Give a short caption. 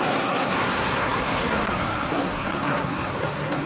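Diesel engine of a pig transport truck running close by, a steady loud noise with a few short sharp sounds over it.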